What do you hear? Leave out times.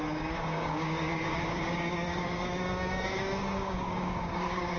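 Onboard sound of a KA3 junior kart's two-stroke engine racing.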